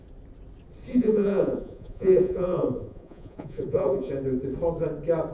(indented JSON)
{
  "title": "Centre, Ottignies-Louvain-la-Neuve, Belgique - A course of medias",
  "date": "2016-03-13 11:45:00",
  "description": "In the very big Jacques Moelaert auditoire, a course about medias.",
  "latitude": "50.67",
  "longitude": "4.61",
  "altitude": "115",
  "timezone": "Europe/Brussels"
}